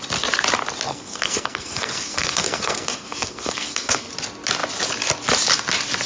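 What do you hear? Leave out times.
Paper insert leaflet and toy packaging crinkling and rustling as they are handled and folded, with many irregular sharp crackles.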